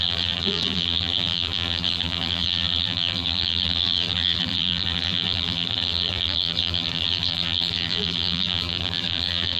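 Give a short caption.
A large flock of four-day-old chicks peeping together: a dense, continuous chorus of many short, high peeps, over a faint low steady hum.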